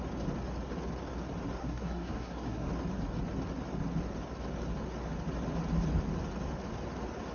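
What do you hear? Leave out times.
Thunder rolling in several low waves over steady rain.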